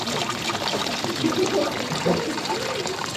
Soundscapes > Nature
7 févr., 10.29 ruissellement égout
rain, weather